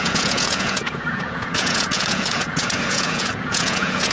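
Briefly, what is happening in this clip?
MIG welder crackling through a run of short plug welds along the chassis leg and floor pan.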